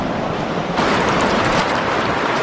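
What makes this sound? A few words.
river rapids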